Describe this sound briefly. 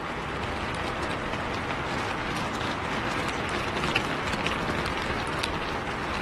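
Flat paintbrush dragging acrylic paint across a textured canvas board: a faint, scratchy rustle of bristles on the canvas grain, with small scattered ticks.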